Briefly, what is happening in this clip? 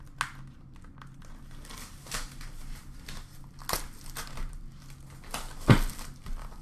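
Plastic shrink wrap being torn and crumpled off a cardboard trading-card box, an irregular crackling with a few knocks as the box is handled on the counter.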